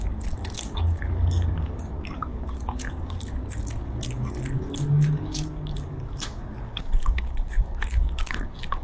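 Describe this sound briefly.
Shiba Inu chewing and biting a chewy chicken skewer treat close to the microphone: a run of irregular sharp clicks and crunches from its jaws.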